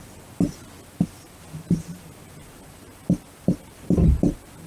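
Whiteboard marker drawing on a whiteboard on an easel: faint, irregular short taps and strokes, with a busier run of scribbling about three and a half seconds in.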